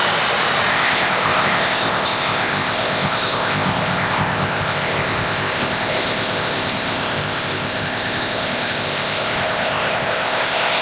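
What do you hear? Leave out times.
Jet airliner's engines.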